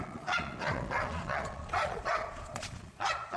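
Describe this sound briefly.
German Shepherd Dog barking repeatedly at a protection helper during protection work.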